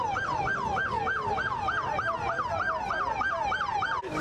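Police car siren in fast yelp mode: a rapid rising-and-falling wail repeating about three and a half times a second, breaking off briefly near the end.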